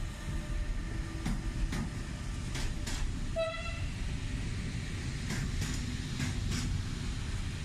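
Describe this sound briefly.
Intermodal container train hauled by a Bombardier Traxx E186 electric locomotive passing close by: the locomotive goes past first.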